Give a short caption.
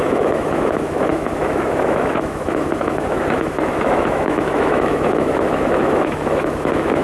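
Ground-level fireworks fountain shooting up sparks, with a dense, steady crackle of rapid small pops.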